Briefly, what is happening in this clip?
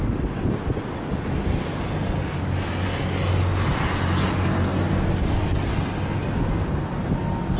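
Steady roadside traffic noise.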